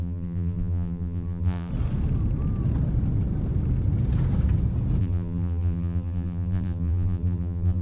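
Airbus A330-300 heard from inside the passenger cabin: a loud, steady low rumble of engines and airflow, with a few faint knocks or rattles.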